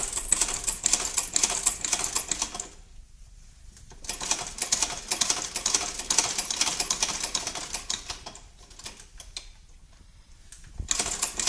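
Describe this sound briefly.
Singer 29K1 patcher sewing machine, turned by hand, stitching through leather: a steady fast mechanical clatter of the needle and feed mechanism.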